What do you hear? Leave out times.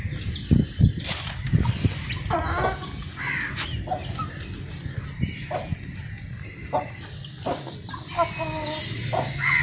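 A flock of Aseel chickens clucking and calling in a pen, with many short high chirps throughout and a steady low rumble underneath.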